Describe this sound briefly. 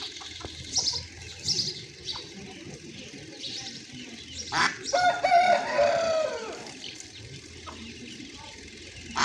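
Ducklings peeping.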